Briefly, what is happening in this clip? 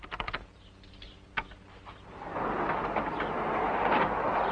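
Sharp clicks and rattles at a moving van's rear door.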